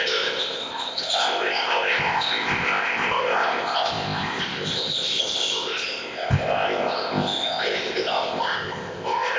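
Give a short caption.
Basketball game sound in a large gym: the ball bouncing on the hardwood amid indistinct, echoing voices of players and spectators.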